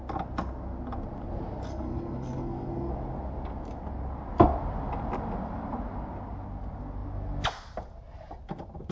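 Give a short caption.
Scattered clicks and rattles of parts and tools being handled at the car's cowl.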